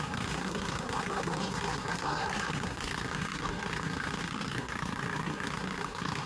Roboty drogowe przed szkołą nr. 25
Gdańsk, Poland, 5 May 2015, 10:30